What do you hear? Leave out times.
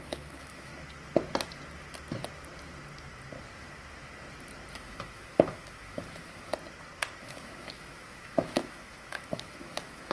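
Wooden spoon stirring thick mashed potato into broth in a metal pot: wet squelching, with irregular knocks of the spoon against the pot.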